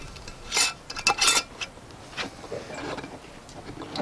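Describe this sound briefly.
Hot rendered lard poured from a stainless steel pot through a plastic canning funnel into a glass jar, in three long pours, with the pitch rising as the jar fills. Before the pouring, a run of sharp clicks and knocks.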